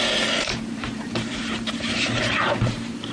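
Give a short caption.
Hands unpacking a traveler's notebook set on a wooden table. Cardboard and paper packaging rustles, slides and scrapes, with small clicks and a couple of knocks against the table, over a steady low hum.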